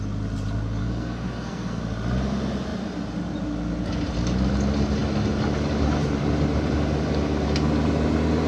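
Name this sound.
backhoe loader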